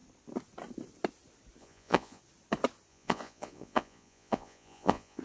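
A string of short, sharp knocks or taps, roughly two a second and unevenly spaced.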